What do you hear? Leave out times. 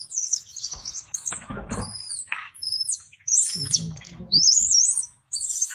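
Baby macaque giving rapid, high-pitched squealing cries in quick runs with short pauses, the distress calls of a hurt infant. A few low rustles and bumps come from the undergrowth.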